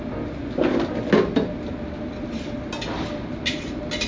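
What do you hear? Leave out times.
Chopped vegetables dumped from an aluminium pot into a stainless steel hotel pan, with several sharp metal clanks of pot and pan.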